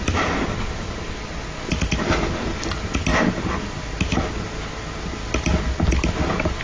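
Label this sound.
computer mouse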